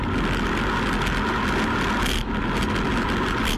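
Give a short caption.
Loud, steady wind rushing over the microphone of a bike-mounted camera on a road bike at about 50 km/h, mixed with tyre and road noise, with a few short clicks.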